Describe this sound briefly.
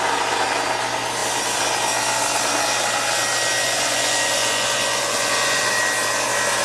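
Craftsman table saw running.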